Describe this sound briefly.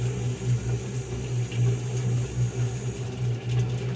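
Homemade light clay straw tumbler running: an electric motor drives a blue plastic barrel through V-belts and pulleys, and the barrel turns on rubber caster wheels. It makes a steady low hum under a running clatter.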